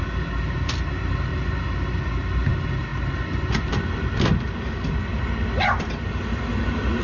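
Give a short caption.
Cordless impact driver running in a few short bursts as it backs out the sheet-metal screws on a rooftop-style gas pack's access panel, with light clicks and clanks of the metal panel being handled between runs.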